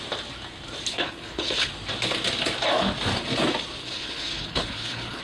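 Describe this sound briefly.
Handling noise: scattered light knocks and rustling.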